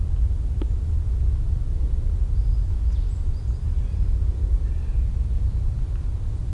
Morasko Nature Reserver, path - jet
roar of a military jet plane spreading over the forest.
Poznań, Poland, 13 February 2015